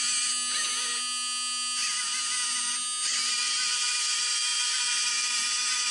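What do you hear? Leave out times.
Dremel rotary tool spinning with a steady high-pitched whine, joined by the whirring of the Lego machine's motors as they move the tool along its axes, so the sound changes character several times as the motors start and stop.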